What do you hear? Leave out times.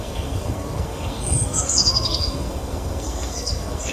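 Wild songbirds singing: one repeats a short, high run of notes falling in pitch several times.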